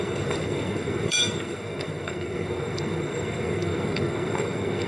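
Metal spoon clinking against a glass bowl while stirring fried lentil dumplings in yogurt: one sharp ringing clink about a second in, a lighter one near the end, and a few faint taps between.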